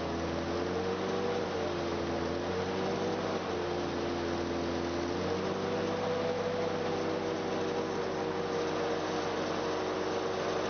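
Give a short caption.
A 1963 Lincoln SA-200 Red Face Pipeliner engine-driven welder running steadily.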